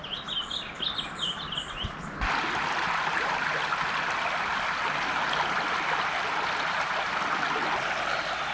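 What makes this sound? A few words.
river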